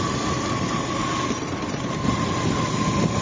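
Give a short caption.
Motorcycle engine running as the bike is ridden along at a steady pace, with wind noise. A tone in its sound drifts slowly up and down.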